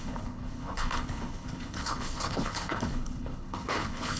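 Foil trading-card pack wrappers crinkling and rustling as hockey card packs are handled, in a few short bursts, the sharpest about four seconds in.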